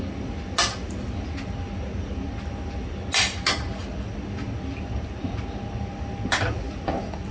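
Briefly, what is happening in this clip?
A metal ladle clinking against a steel pan and a plate as curry is served: about five sharp clinks.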